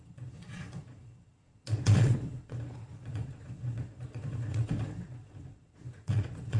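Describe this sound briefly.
Clicks and rustles of hand-assembly as linear bearings are pressed into the bearing holders of a 3D-printed plastic X carriage and the carriage is fitted onto the steel rods.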